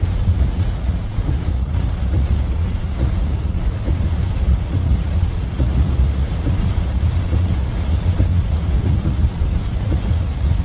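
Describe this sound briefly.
Heavy downpour drumming on a moving car, heard from inside the cabin, with a steady low rumble beneath it.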